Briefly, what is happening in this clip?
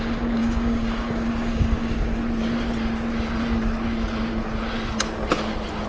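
Riding along a trail: a steady hum at one pitch over rough low rumble and wind noise on the microphone.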